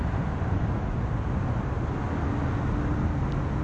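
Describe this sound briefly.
Steady hum of road traffic from vehicles crossing the highway bridge.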